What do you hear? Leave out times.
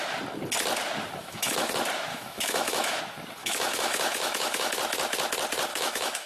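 AA-12 fully automatic 12-gauge shotgun firing.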